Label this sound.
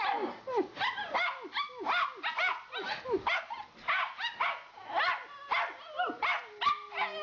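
dog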